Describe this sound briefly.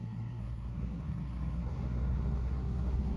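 Bus engine running close by, a steady low hum that grows louder.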